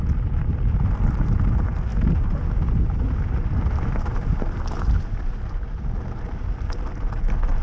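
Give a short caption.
Mountain bike descending fast on a loose gravel and stone track: tyres crunching and rattling over the stones and the bike clattering, with steady wind buffeting on the microphone.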